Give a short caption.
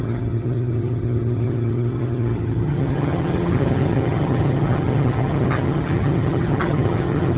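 Indesit IDC8T3 condenser tumble dryer running its cooldown: a steady motor hum under the rustle of the turning drum, with scattered light clicks.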